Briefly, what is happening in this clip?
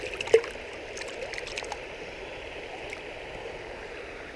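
Shallow stream running over rocks, a steady rush of water.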